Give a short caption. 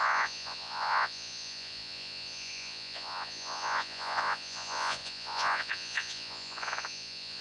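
Malabar gliding frogs calling.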